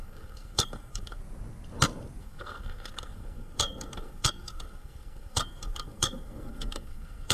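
Paintball markers firing: sharp pops at an irregular pace, several in quick pairs, some with a brief ping after them, over a low steady rumble.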